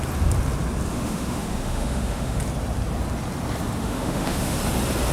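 Wind rumbling and buffeting on a handheld microphone outdoors, with a steady hiss of street noise that grows brighter near the end.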